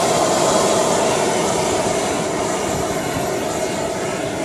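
JetCat P-80 model jet turbine running steadily, a thin high whine over a broad rushing noise, fading slightly.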